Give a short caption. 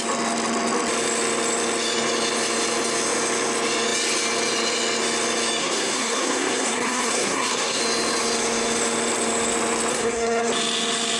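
Large old wooden-framed band saw running and cutting purpleheart hardwood: a steady motor hum under the hiss and rasp of the blade going through the wood, changing abruptly a few times.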